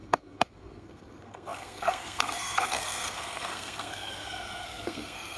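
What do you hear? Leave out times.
A few sharp clicks of hard plastic being handled.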